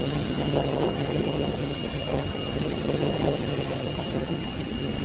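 Jet aircraft noise: a loud, steady rushing noise with a thin high whine over it.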